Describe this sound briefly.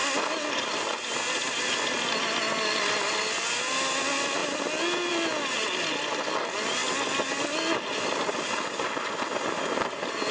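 Off-road vehicle's engine driving over a rough dirt track, its pitch rising and falling again and again as the revs change, with steady road and tyre noise. The recording is speeded up, which raises the pitch and quickens the changes.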